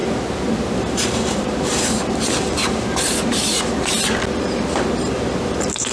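Chef's knife slicing through a whole tomato on a plastic cutting board: a run of short scraping strokes as the blade saws back and forth, then sharper clicks about five and a half seconds in as the blade reaches the board and the slice comes away. A faint steady hum lies underneath.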